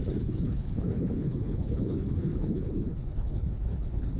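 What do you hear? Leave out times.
Wind buffeting the microphone of a camera on a moving bicycle, a dense low rumble mixed with tyre and road noise.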